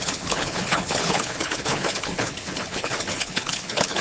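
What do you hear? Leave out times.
Heavy rain pattering close to the microphone: a dense, irregular stream of sharp ticks over a steady hiss.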